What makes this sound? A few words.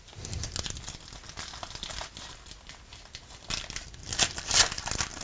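foil wrapper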